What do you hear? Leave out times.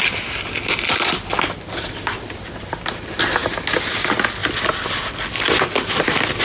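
Paper mail envelope being handled and torn open by hand: irregular paper crinkling and short rips.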